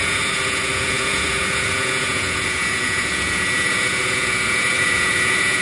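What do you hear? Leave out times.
Vintage snowmobile engine running steadily at cruising speed as the sled rides on pavement, under a constant rushing noise.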